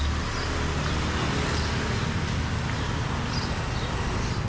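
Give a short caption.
Loud, steady street noise of road traffic running, mostly a low rumble.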